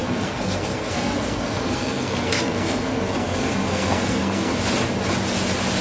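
Handling and rustling of packaging inside a cardboard box while a small speaker is lifted out, with one short click about two and a half seconds in, over a steady hiss and low hum.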